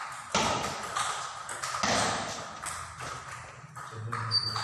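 Table tennis rally: the celluloid ball clicking sharply off rubber paddles and the table, a handful of knocks roughly half a second to a second apart, the two loudest about half a second and two seconds in, before the point ends.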